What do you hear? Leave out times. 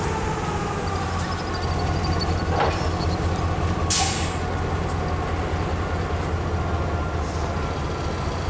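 Sacramento Northern 402 diesel switcher locomotive idling with a steady low engine rumble.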